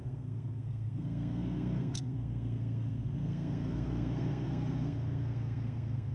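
Steady low rumble with a hum, and one sharp click about two seconds in.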